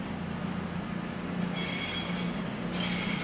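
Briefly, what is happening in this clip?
An express train on the main line running through the station.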